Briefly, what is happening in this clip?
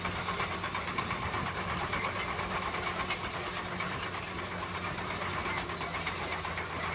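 Crawler bulldozer's diesel engine running steadily under load while pushing soil.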